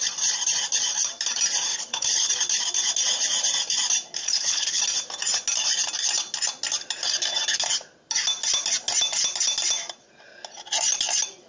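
A utensil stirring a thick body-wash, shower-gel and salt slime mixture around a ceramic bowl, with rapid clicks and scraping against the bowl's sides. The stirring stops briefly a little past two thirds of the way in and again near the end.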